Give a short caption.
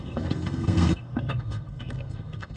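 Wooden clamp blocks and steel threaded rods knocking and clicking as they are handled and fitted around a glued-up stack of segmented wood rings: scattered clicks in clusters.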